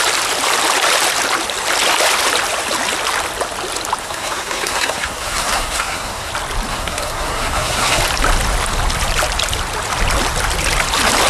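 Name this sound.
water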